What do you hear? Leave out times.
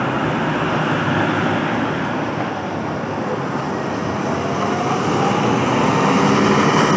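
CAF Urbos 100 tram running steadily. After a cut, a tram's electric traction motors give a whine that rises in pitch and grows louder as it accelerates.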